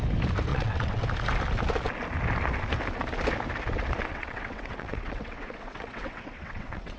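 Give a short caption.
Wind buffeting the microphone of a mountain bike's onboard camera, with the bike's tyres crunching and rattling over a rough trail.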